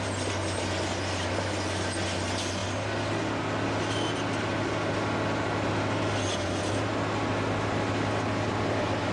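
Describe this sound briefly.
Liebherr R962 Litronic crawler excavator's diesel engine and hydraulics running steadily under load as it swings and digs.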